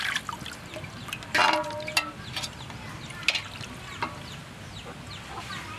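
Wet handling of a raw plucked chicken in a plastic basket, with scattered clicks and knocks and a louder rustling burst about one and a half seconds in. Poultry call faintly in the background.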